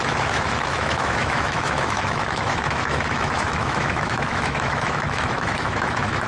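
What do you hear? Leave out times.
A crowd clapping over a murmur of voices and outdoor background noise.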